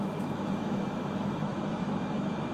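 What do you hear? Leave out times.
Cabin noise inside an E3 series Shinkansen car rolling into a station.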